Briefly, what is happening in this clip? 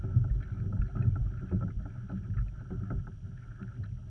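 Kayak under way on calm water: water noise along the hull and wind on the microphone, with scattered small knocks.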